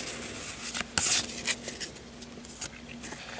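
Pokémon trading cards being handled and slid against one another, with a few sharp clicks near the start and a short brushing rustle about a second in, then fainter scraping.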